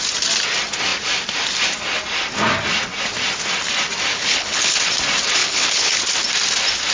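Dogs rooting through a garden bed, rustling leaves and crackling dry bark mulch and twigs, with sharper, louder crackles in the second half. A brief low sound comes about two and a half seconds in.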